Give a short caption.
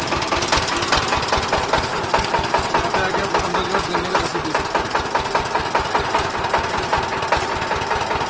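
Powered sugarcane juice machine running, its steel rollers crushing cane stalks. A rapid, even knocking from its drive runs under a steady mechanical hum.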